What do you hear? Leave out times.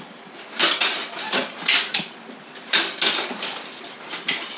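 Wooden hand loom clacking as it is woven.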